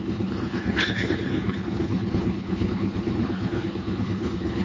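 Truck engine idling steadily and close by, with one sharp knock about a second in.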